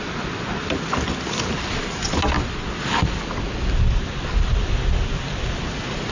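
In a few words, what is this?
wind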